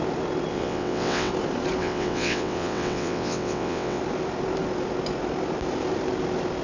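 Steady background hum with light handling noise at a workbench: two brief rustles in the first few seconds, then a single sharp click a little before the end.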